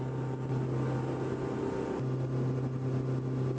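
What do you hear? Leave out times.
Cessna 162 Skycatcher's four-cylinder Continental O-200 engine and propeller droning steadily in cruise flight, heard inside the cabin as a low, even hum.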